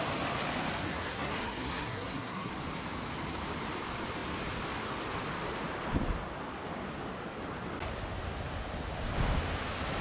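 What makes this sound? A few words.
stream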